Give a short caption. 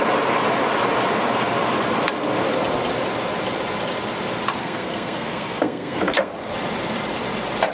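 Warner & Swasey No. 4A turret lathe's geared headstock running with the spindle and chuck turning at speed.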